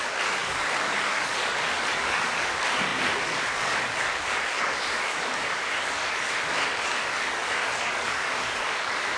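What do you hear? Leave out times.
Large audience applauding.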